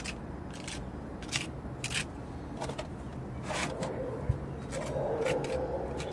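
Small metal spatula scraping wet plaster mortar onto a rough wall in short, repeated strokes. In the middle comes a longer, softer scraping as mortar is scooped from the bowl.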